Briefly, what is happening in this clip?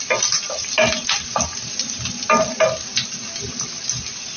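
Diced onion sizzling as it fries in a nonstick frying pan, with frequent clicks and scrapes of a wooden spoon pushing and stirring the pieces.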